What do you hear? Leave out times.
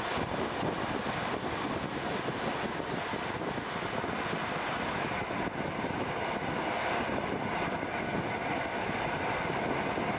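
Steady running noise of a passenger train at speed, heard through an open carriage window: wheels rolling on the rails mixed with the rush of air past the microphone.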